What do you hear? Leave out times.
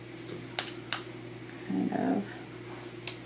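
Photos and paper being handled and pressed onto a scrapbook page, heard as a handful of light taps and clicks.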